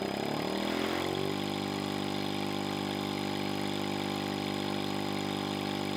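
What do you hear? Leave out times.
LiquidPiston rotary engine running on propane.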